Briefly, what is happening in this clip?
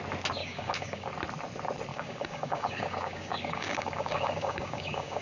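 Pot of beans boiling hard on a wood-fire stove: continuous bubbling with many irregular crackles and pops from the burning firewood.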